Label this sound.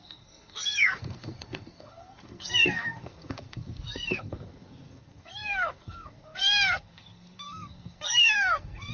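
kitten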